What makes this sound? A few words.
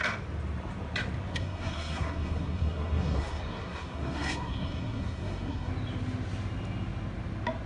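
toy rings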